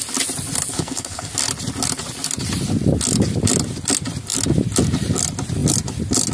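Socket ratchet wrench clicking in quick, irregular runs as it is swung back and forth, tightening a T50 Torx bolt on a Jeep Wrangler JL's windshield hinge.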